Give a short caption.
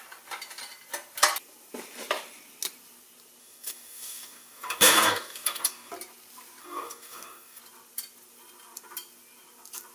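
Small parts of a pressed-steel Tonka toy crane clicking and rattling as they are handled and fitted together.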